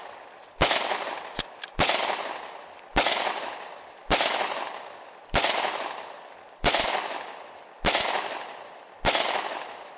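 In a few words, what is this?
rifle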